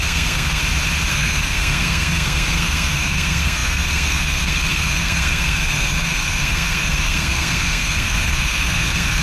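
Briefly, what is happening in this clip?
Light aircraft's piston engine and propeller running steadily in cruise, heard from on board as an unchanging drone.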